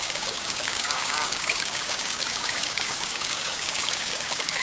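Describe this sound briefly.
Fountain water splashing and pouring steadily.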